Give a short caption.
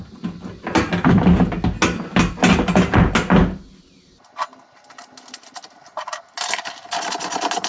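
Thin sheet-metal strip handled and fitted against a plastic radiator fan shroud.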